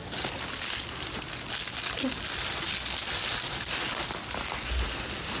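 Crinkling and crackling of the wrapping in a new Ugg boot as it is handled and pulled on, with a dull thump near the end.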